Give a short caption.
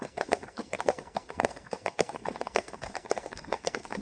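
Tennessee Walking Horse mare's hoofbeats.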